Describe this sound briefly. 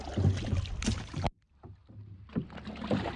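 Water splashing and paddle strokes against a small wooden outrigger canoe, in a run of irregular sharp splashes.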